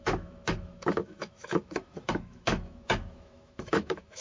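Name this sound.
hammer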